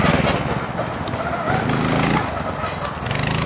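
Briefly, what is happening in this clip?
Small 9 hp engine of an off-road go-kart, revving up and down as the kart drives around.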